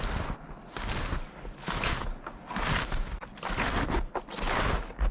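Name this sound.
snowshoe footsteps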